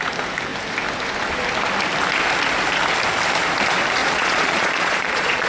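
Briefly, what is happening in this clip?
Congregation applauding, many hands clapping together at a steady level.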